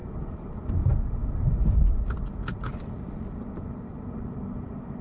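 Rivian R1T electric pickup creeping over a rough dirt trail: low rumbles and thumps from the tyres and suspension, a few sharp clicks and rattles about two to three seconds in, then a steady low hum.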